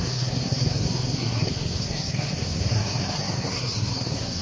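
Steady, high-pitched insect chirring, like a cricket chorus, over a low steady hum.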